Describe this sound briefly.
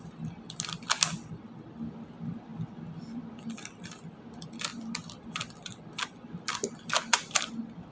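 A plastic 3x3 Rubik's cube being turned by hand: its layers click and clack in irregular runs of quick turns, with short pauses between the runs.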